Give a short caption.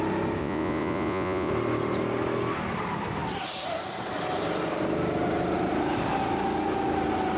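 Go-kart engine running hard on track, its pitch rising and falling as the driver lifts for corners and accelerates out.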